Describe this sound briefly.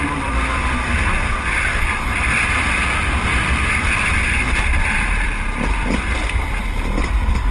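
Yamaha YZ250 two-stroke dirt bike engine running under way on a trail, heard from on board, its revs rising and falling with the throttle.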